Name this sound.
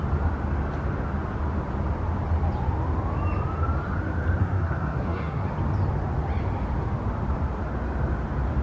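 siren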